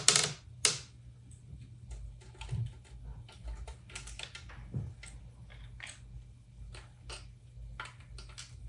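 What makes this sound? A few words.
hand tools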